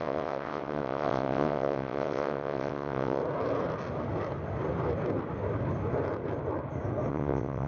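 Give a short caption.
F-35A Lightning II fighter jet flying past, the noise of its single turbofan engine a steady, loud, dense rush.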